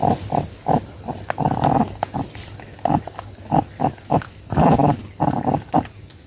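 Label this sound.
monkey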